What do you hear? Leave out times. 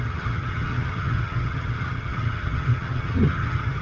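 Adventure motorcycle engine running steadily while riding a sandy dirt track, with wind noise on the microphone.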